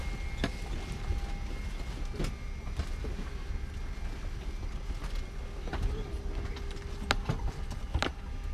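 Passenger cabin ambience of a McDonnell Douglas MD-82: a steady low rumble with several sharp clicks and knocks scattered through it as passengers move about the aisle.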